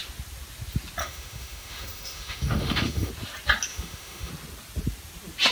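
Two dogs playing tug of war with a toy, making faint low growls, with a louder spell of growling about halfway through.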